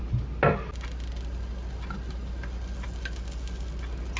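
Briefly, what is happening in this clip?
Chef's knife chopping garlic chives on a wooden cutting board.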